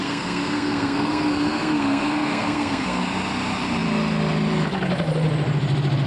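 Pro stock pulling tractor's diesel engine running flat out under load as it drags the sled. Its pitch holds steady for about three seconds, then drops in steps as the engine is pulled down by the building sled weight, turning rougher and pulsing near the end.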